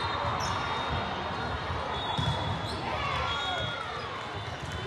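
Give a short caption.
Volleyball play in a large sports hall: a ball being hit and bouncing on the hardwood court, with players' and spectators' voices all through, everything echoing in the hall.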